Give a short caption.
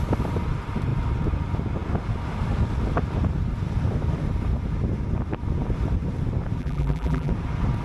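Wind rushing over the microphone of a camera on a moving bicycle: a steady low rumble, with road traffic underneath.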